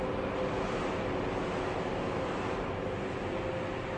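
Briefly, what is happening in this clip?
Steady mechanical running noise with a low hum from a motorised aircraft simulator ride as it turns and tilts.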